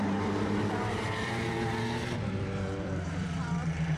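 Several dirt-track saloon race cars running hard together round the oval, their engines making a steady multi-tone drone. A louder, brighter rush of engine noise swells from about a second in and eases off shortly after two seconds.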